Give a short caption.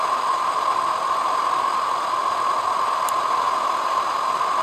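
Steady hiss of road and wind noise from a car driving at speed, picked up by a car-mounted camera, with no change in level.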